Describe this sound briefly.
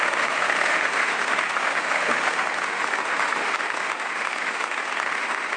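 Large audience applauding steadily: dense, continuous clapping from a full house.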